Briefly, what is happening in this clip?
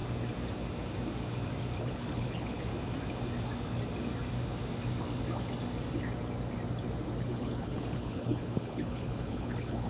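Steady running water of an aquarium's filtration, with a low steady hum underneath.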